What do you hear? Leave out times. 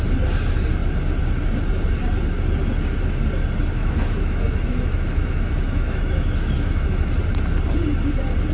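Double-decker bus running along a street, heard from inside on the upper deck: a steady low engine and road rumble, with a few faint clicks.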